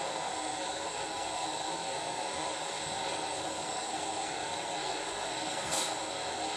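Handheld gas torch burning with a steady hiss, its flame held into a spoon of bismuth chips to melt them. A single short tick sounds about five and a half seconds in.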